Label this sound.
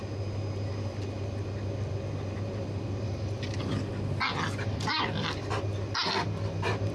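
puppy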